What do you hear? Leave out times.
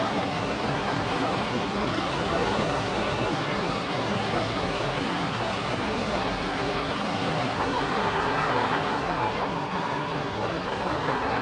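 Open-cockpit Clubman racing car at speed: a steady, loud rush of wind buffeting the onboard camera microphone, with the car's engine running underneath.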